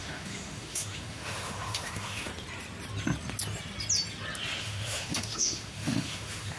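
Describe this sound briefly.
Birds chirping faintly in short, scattered calls over a quiet background.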